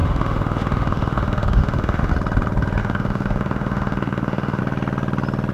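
An engine running steadily at an even speed, with one brief low thump about one and a half seconds in.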